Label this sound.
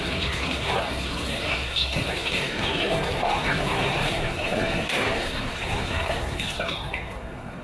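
road traffic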